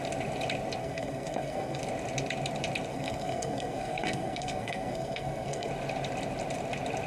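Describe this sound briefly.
Underwater ambience picked up through a camera's waterproof housing.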